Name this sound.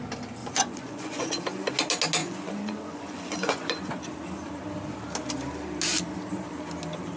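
electric drill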